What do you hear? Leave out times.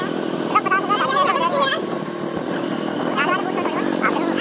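Hero motorcycle's small single-cylinder engine running steadily while riding along a dirt lane, with a person's voice breaking in several times.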